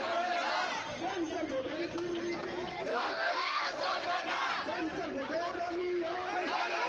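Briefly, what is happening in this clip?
A crowd of people shouting over one another, loud and continuous, as men push and jostle in a street scuffle.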